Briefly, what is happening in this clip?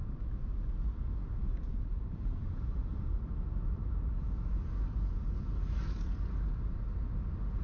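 Car driving on town streets: a steady low road rumble, with brief whooshes several times as traffic goes by.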